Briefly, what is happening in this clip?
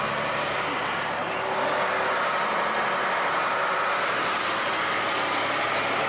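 John Deere tractor's engine running.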